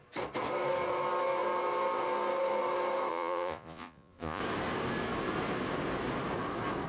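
Electric overhead hoist lifting a car body shell off a trailer. After a few short clicks of the controls, the hoist motor runs with a steady whine for about three seconds, stops briefly, then runs again with a rougher, noisier sound for about three seconds and stops.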